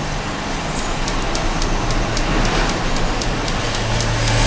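Steady low rumbling background noise with a wavering hum, and faint ticks that keep recurring every fraction of a second.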